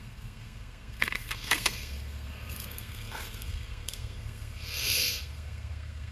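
Packs of crayons being handled on a store shelf: a few sharp clicks and knocks about one to one and a half seconds in, and a short hiss a little past the middle, over a steady low hum.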